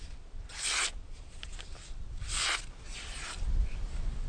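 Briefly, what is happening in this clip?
Large handmade bushcraft knife blade slicing through a hand-held sheet of paper.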